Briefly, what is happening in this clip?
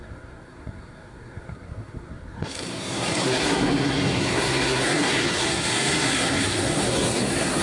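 ATV (quad bike) engine running steadily.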